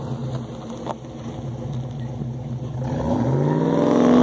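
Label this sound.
truck exhaust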